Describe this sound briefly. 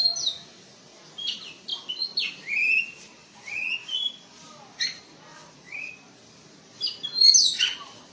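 Oriental magpie-robin (Aceh kacer) singing.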